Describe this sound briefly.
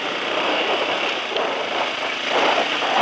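Dirt bike riding down a wet dirt track.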